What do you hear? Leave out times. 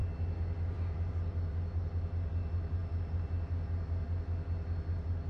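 Diesel engine of Norfolk Southern locomotive NS 9833 running with a steady low drone as the locomotive moves away, slowly fading.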